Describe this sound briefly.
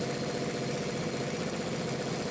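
Central Pneumatic twin-hammer air impact wrench hammering on a rear axle hub nut. Two short blips come first.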